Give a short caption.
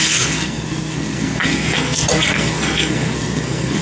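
Flat metal spatula scraping and rubbing across a griddle pan (tawa) around a frying onion paratha.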